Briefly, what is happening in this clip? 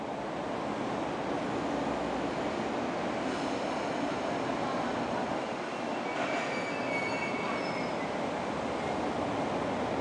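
Electric passenger train running along the track, heard from aboard: a steady rolling rumble.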